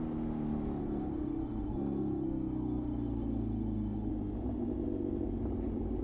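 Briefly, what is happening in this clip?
Motorcycle engine under way, its pitch rising and falling with throttle and gear changes.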